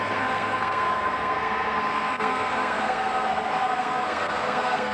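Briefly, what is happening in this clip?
Southern Pacific six-axle diesel locomotives running steadily downgrade in dynamic braking, a continuous roar with a steady whine, heard from a car pacing the train, with road and wind noise mixed in.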